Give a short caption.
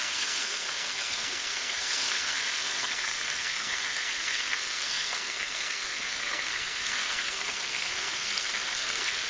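Whole catfish frying in hot oil in a wide metal pan, the oil sizzling steadily.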